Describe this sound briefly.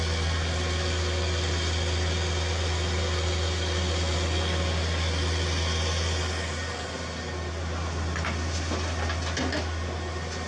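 Diesel engine of a CAT 305E2 mini excavator running steadily as it works.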